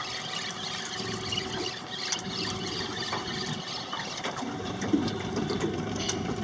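Water lapping against an aluminium boat hull over a steady idling outboard motor, with a few light knocks.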